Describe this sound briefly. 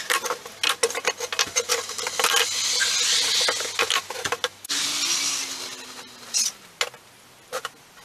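Metalworking sounds.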